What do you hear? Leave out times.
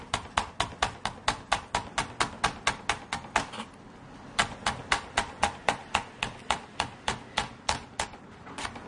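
Kitchen knife slicing green and red chili peppers on a wooden cutting board.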